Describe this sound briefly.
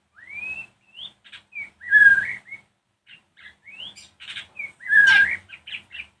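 White-rumped shama singing.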